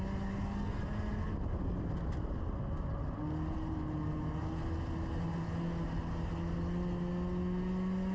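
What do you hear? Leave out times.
Engine of a 1-litre stock car under racing load, heard from inside the stripped cabin.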